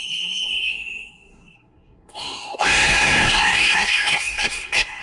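A man laughing hysterically. A long high-pitched squeal fades out, there is a short pause, then he breaks into loud screaming laughter about three seconds in.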